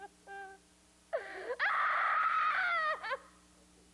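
A woman's high, breathy vocal cry: a brief call, then a rising squeal that is held for about two seconds, slowly falling in pitch, and breaks off near the three-and-a-half-second mark.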